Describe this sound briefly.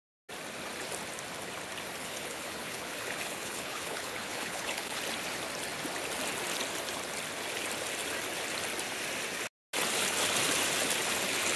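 River water flowing steadily with a constant rushing sound. It drops out to dead silence several times for a moment, at edit points.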